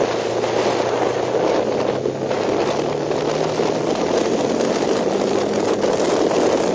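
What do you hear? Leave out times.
KTM 990 Super Duke's V-twin engine running at speed, heard from a handlebar-mounted camera under heavy wind rush.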